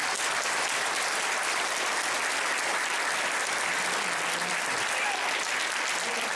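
Audience applauding, breaking out suddenly and holding steady.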